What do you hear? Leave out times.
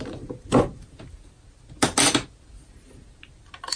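Eneloop AA batteries clicking and rattling as they are pulled out of and dropped into the battery compartment of a Sea & Sea YSD2 underwater strobe.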